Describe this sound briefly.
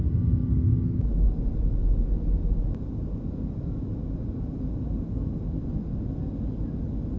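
Car driving.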